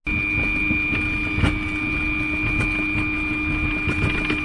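Fokker 100 cockpit noise on the ground: a steady high-pitched whine and a lower hum over a low rumble. A single knock comes a little under one and a half seconds in.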